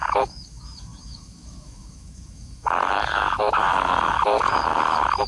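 Kingfisher nestlings giving harsh, raspy buzzing calls: a short burst at the start, then a longer rasping call of about two and a half seconds from about two and a half seconds in.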